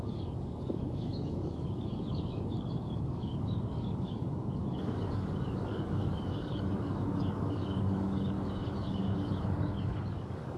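Outdoor ambience: a steady low rumble with continuous, busy high chirping of birds. About four and a half seconds in, the hiss suddenly gets stronger and a low steady hum comes in.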